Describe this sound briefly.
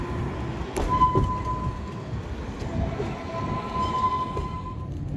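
Narrow-gauge train heard from a riding carriage: wheels rumbling and clicking over the rail joints.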